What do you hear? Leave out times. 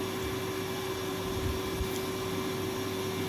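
Steady machine hum with a constant mid-pitched tone and a hiss over it, unchanging throughout.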